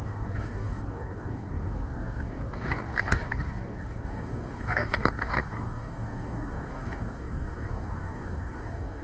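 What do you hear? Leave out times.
Steady low outdoor rumble with a faint hum, broken by several brief crackling rustles as bald eagles shift about on their nest of sticks.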